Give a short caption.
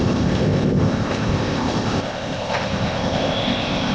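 Vacuum cleaner running steadily as the car's interior is vacuumed out.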